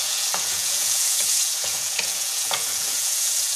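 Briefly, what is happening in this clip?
Chopped tomatoes sizzling in hot oil with browned onions and ginger-garlic paste in an aluminium kadhai, a steady hiss. A wooden spoon stirs them, knocking and scraping against the pan now and then.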